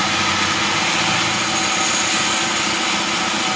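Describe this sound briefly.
Band sawmill running steadily, its blade cutting very hard acacia wood.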